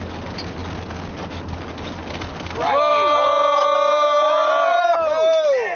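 Vehicle running downhill with a steady cabin rumble, then about three seconds in a loud squeal of several pitches at once from newly fitted brakes being applied, holding for nearly three seconds and bending in pitch as it dies away near the end.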